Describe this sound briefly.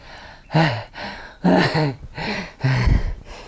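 A person's voice in short separate bursts: brief words and breathy exclamations.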